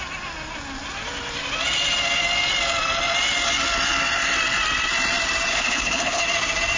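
Traxxas TRX-4 RC crawler's electric motor and geared drivetrain whining as it drives at crawling speed, growing louder about two seconds in.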